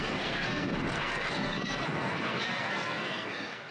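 A seabird colony, with many birds calling over one another in a dense, unbroken chorus of short harsh calls. It fades out near the end.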